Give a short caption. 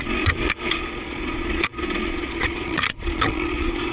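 Dirt bike engine running on a trail ride, its note wavering up and down with the throttle, over frequent sharp knocks and clatter from the bike bouncing over the rough dirt track.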